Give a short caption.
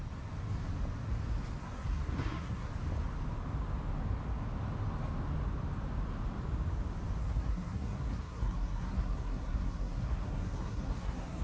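Steady rumble of city road traffic, with a few short sharp clicks.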